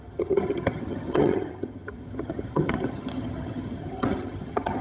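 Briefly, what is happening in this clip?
Plastic food containers handled on a countertop.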